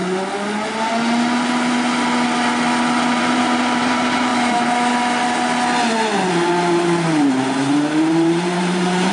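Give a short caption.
Claas Jaguar 850 forage harvester chopping grass at full working speed: a loud, steady engine and chopper hum.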